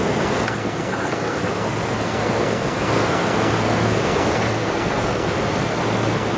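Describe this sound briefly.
Shallow creek water rushing steadily over rock ledges and riffles.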